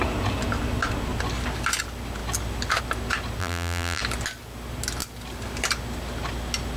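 Light, irregular clicks and taps of the Daiwa Sealine 47H level-wind reel's side plate and frame being handled and aligned by hand, with a steady low hum underneath.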